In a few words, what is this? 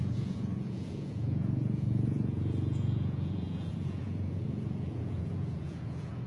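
rumble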